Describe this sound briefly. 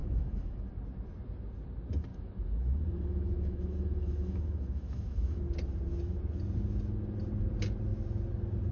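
Road and engine noise inside the cabin of a moving car.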